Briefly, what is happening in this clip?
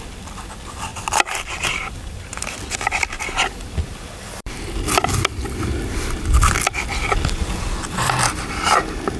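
A small wood fire crackling under a kettle.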